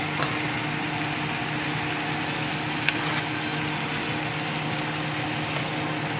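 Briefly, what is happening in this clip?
A steady motor hum with a hiss runs under light clicks and scrapes of a spatula stirring noodles and cabbage in a frying pan.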